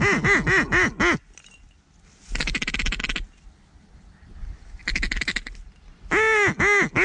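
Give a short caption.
Ducks quacking: three runs of five to eight loud quacks in quick succession, with harsher, raspier calls in between.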